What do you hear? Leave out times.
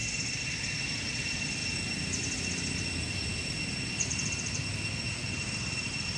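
Outdoor ambience: a steady low rumble under a constant high-pitched drone.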